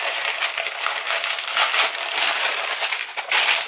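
Paper packing inside a cosmetics box rustling and crinkling as it is pushed aside by hand, with louder crackles about two seconds in and again near the end.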